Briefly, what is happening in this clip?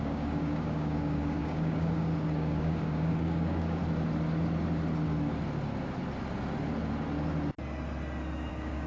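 Diesel dump truck engine running steadily while its hydraulic hoist lifts the tipper body.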